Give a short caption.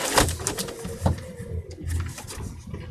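Rustling and handling of plastic packaging and small items.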